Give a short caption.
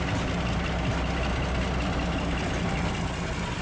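Class 52 'Western' diesel-hydraulic locomotive running through the station with its twin engines humming steadily.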